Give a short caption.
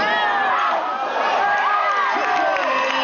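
Basketball game sounds in a gymnasium: the ball dribbling and sneakers squeaking on the hardwood court, over steady crowd noise and voices echoing in the hall.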